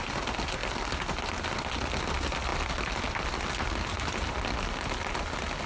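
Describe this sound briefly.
Steady rain falling, a dense, even patter of drops with a low rumble underneath.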